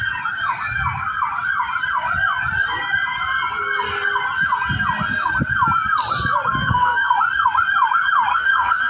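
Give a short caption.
Several police car sirens sounding at once, mixing fast yelps and slow wails, growing steadily louder as the vehicles approach.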